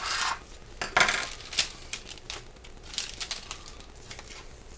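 Small metal screws and frame hardware clinking and clattering on a tabletop as a plastic parts bag is opened and handled, with brief rustles of the bag. It comes as a few short bursts and scattered clicks.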